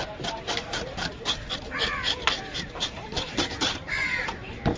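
Knife scraping and cutting along a large whole fish on a wet table in quick, repeated strokes. A crow caws twice, about two and four seconds in.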